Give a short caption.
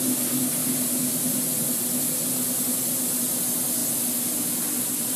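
Northwood Model 58E CNC router running steadily: a constant low hum under an even hiss, with no change for the whole stretch.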